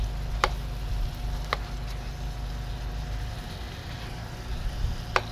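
Spaghetti in chili sauce sizzling in a wok while a metal spatula stirs it, clicking sharply against the pan three times.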